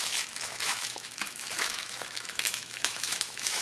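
Bubble-wrap plastic bag crinkling and crackling in the hands as it is worked open, with a run of irregular small crackles and rustles.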